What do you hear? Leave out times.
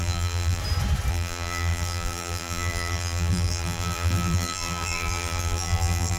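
Metal wind chimes ringing continually, many overlapping steady tones struck again and again by the wind.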